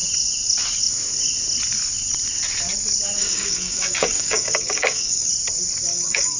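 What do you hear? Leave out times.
Steady, high-pitched chorus of insects.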